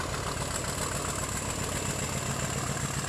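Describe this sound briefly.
British Rail Class 50 diesel locomotive's English Electric 16-cylinder engine idling.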